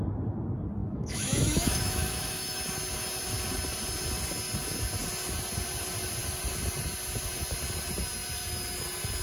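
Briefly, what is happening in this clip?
Cordless drill driving a screw into the flange of a brass garboard drain in a fiberglass boat hull.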